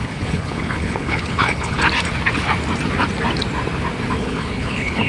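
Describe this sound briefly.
Puppies playing and wrestling.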